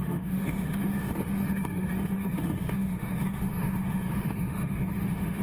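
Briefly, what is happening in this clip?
Race car engine running hard at high revs, heard loud from inside the stripped cockpit, its note rising and falling as the car is driven round a dirt track.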